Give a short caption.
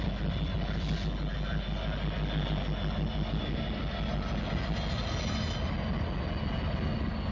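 Norfolk Southern GE diesel-electric locomotives, including AC44C6M 4233, running close by with a steady low engine drone.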